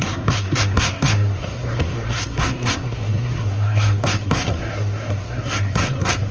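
Oil paint being mixed on a palette: faint scrapes and frequent short clicks from the mixing tool working the paint against the palette surface, with a low steady hum underneath.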